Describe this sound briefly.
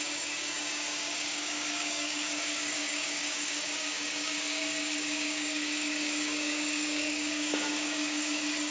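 Hydraulic pump unit of a CNC tube bender running: a steady hum with a constant hiss, and a few light clicks.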